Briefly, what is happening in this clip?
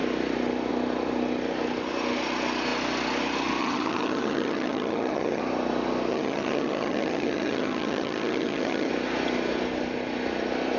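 Replacement engine in a John Deere 210 lawn tractor running at a steady speed after an engine swap.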